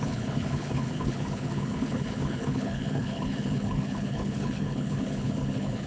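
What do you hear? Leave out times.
Electric meat grinder running steadily with a constant motor hum as it grinds sugar-coated chocolate candies, with a few sharp clicks scattered through.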